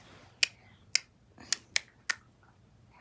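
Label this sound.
clicks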